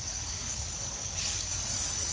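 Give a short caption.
Insects droning steadily at one high pitch, over faint low background noise.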